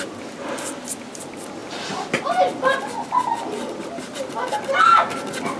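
Birds calling outside, a run of short pitched calls that grows busier in the second half.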